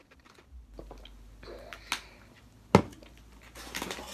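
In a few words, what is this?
snack packaging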